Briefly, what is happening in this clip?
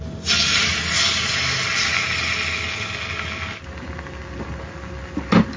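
Beaten egg sizzling faintly in a nonstick pan as a rolled omelette (gyeran-mari) is turned with two wooden spatulas.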